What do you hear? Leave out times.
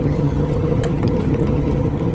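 Passenger train running along the track, heard from on board: a steady low rumble with a constant droning tone and scattered light clicks.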